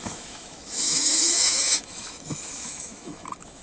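A pug breathing noisily: one hissing breath about a second long, starting about a second in.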